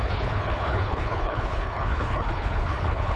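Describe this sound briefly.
Jet airliner engines in flight: a steady rushing drone with a faint whine in it, unchanging throughout.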